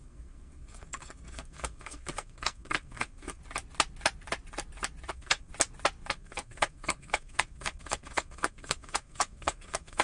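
Tarot deck being shuffled in the hands: a quick, even run of card clicks, about five a second, starting about half a second in and stopping about a second before the end.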